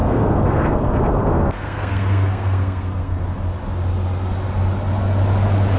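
Wind rushing over a bike-mounted camera's microphone while freewheeling downhill on a bicycle. About a second in it cuts abruptly to a steadier wind noise with a strong low steady hum underneath.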